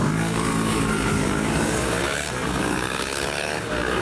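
A pack of 400cc and mini-twin racing motorcycles revving hard and pulling away from the grid, several engines climbing in pitch together. The sound eases off slightly near the end as they move away.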